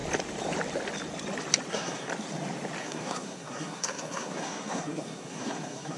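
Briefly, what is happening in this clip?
Wind blowing over the microphone above moving canal water.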